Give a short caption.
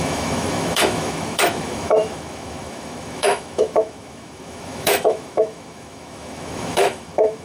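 A sledgehammer drives a steel splitting wedge into a log to split it lengthwise along the grain.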